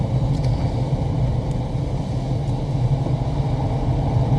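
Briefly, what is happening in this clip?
Car driving slowly on a road: a steady low rumble of engine and tyres that grows gradually louder.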